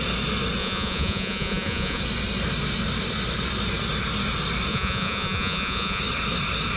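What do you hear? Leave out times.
Abrasive grit blasting: a blast nozzle driving compressed air and grit against steel in a loud, steady hiss.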